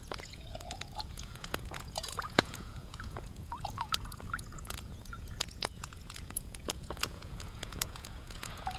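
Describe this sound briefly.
Wood campfire crackling, with many sharp, irregular pops and snaps over a low steady rumble.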